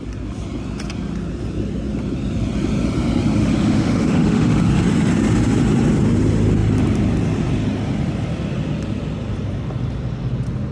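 Tractor towing a Pichon slurry tanker passing by: its engine drone and rolling noise build up, peak about four and a half seconds in, and fade away.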